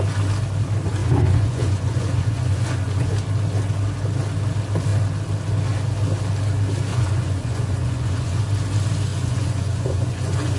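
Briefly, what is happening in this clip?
Thick spicy sauce simmering in a wok as a wooden spatula stirs and scrapes through it.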